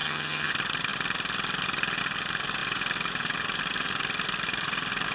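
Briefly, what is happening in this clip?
Case lawn tractor's engine running steadily, close up.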